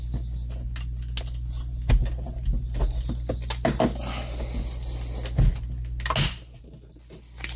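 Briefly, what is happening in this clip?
A metal pry tool working behind the plastic housing of a Tesla Model 3's overhead dome light: scattered sharp clicks, taps and scrapes of metal on plastic as the housing's retaining clips are forced.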